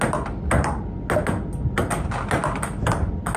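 Table tennis backhand rally: a plastic ball clicking off the bats and bouncing on the table in a quick steady rhythm, the clicks coming in close pairs about every half second or so.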